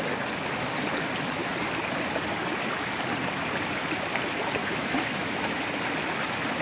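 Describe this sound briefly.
Shallow stream running over rocks and pebbles: a steady, even rush of water.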